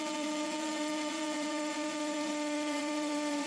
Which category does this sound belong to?
Sound effects > Other mechanisms, engines, machines